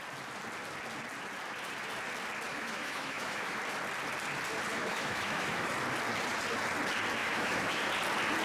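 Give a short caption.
Audience applauding, growing steadily louder.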